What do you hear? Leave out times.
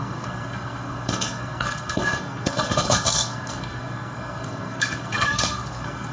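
A utensil scraping and clinking against a cooking pan in several irregular bursts while pili nuts are stirred, over a steady low hum.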